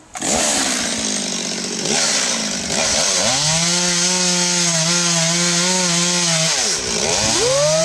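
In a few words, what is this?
chainsaw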